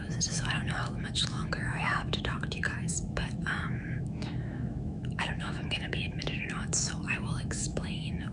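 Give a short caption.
A woman whispering close to the microphone, in runs of words with short pauses, over a steady low hum.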